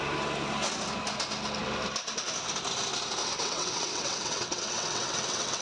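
A small park maintenance vehicle running, noisy and steady. About two seconds in the low engine hum drops away and a steady high-pitched hiss carries on.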